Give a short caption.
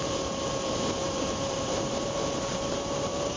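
Motorcycle engine running at freeway speed, with wind rushing over the microphone.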